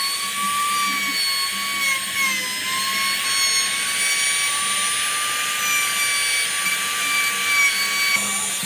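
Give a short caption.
Compact trim router running with a steady high whine as its bit cuts a slot into a solid wood bar, the pitch sagging slightly under load.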